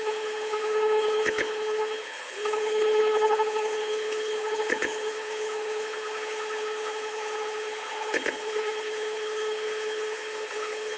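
Random orbital sander running on a car body panel: a steady whine over a hiss. It drops out briefly about two seconds in and comes back, and a short tick sounds about every three and a half seconds.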